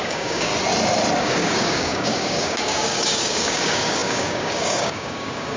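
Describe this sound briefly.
Car assembly-line machinery.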